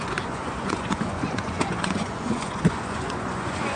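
Goats' hooves knocking and scuffling: an irregular patter of short knocks, with one sharper knock about three seconds in.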